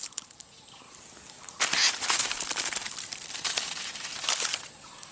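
A small bird caught in a twig snare on the forest floor, flapping and struggling against dry leaves and twigs. It comes in rustling bursts, the loudest starting about one and a half seconds in.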